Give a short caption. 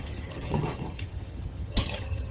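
Hands handling a cardboard box and plastic-wrapped mixer grinder parts: scattered light taps and scrapes.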